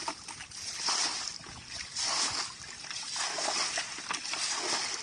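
Muddy water splashing and sloshing as buckets are scooped through a shallow pool and emptied: the pool is being bailed out by hand to catch the fish. The splashes come unevenly, roughly one every second.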